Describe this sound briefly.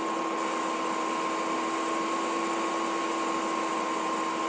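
A steady hiss under a constant mid-pitched hum, unchanging throughout.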